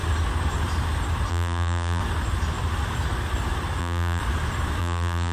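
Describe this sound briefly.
Steady low outdoor rumble, like distant traffic or wind.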